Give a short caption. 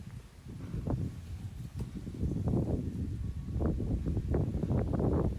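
Wind buffeting a handheld microphone outdoors.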